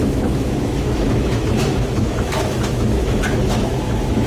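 St. Louis Gateway Arch tram capsule running along its track inside the arch, a steady low rumble with irregular clicks and rattles from the car.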